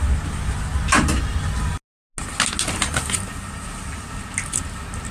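A couple of light knocks over a low hum, then, after a brief cut to silence about two seconds in, scattered crinkles and clicks of a plastic bag of dog chew treats being handled.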